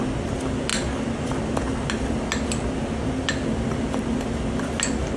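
A spoon clinking against a bowl about six times at irregular intervals as dry seasonings are stirred together, over a faint steady hum.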